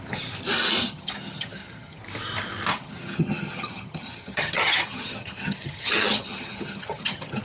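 A fork clinking and scraping against plates of food, in several short scrapes a second or two apart with small clicks between.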